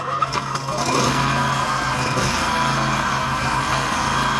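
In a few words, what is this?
engine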